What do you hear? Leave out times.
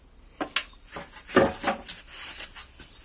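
Scattered clicks, knocks and short clatters of hands working on the black sheet-metal housing of a Bauknecht coffee machine as its panels are screwed back on.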